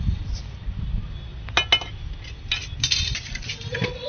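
Handling sounds while a plant is lifted out of its plastic packet: a low rumble of the phone being handled, with a few sharp clicks and crinkles about two and three seconds in.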